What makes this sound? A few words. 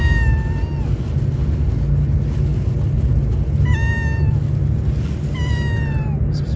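cat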